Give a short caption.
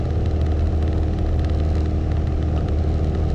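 Piper PA-28's single piston engine and propeller droning steadily in flight, heard inside the cabin: a loud, even drone with a deep hum and a few steady higher tones, unchanging throughout.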